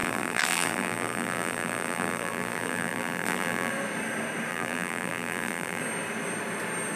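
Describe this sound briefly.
Plastic and metal parts of a Ricoh MP 8001-series copier being handled by hand.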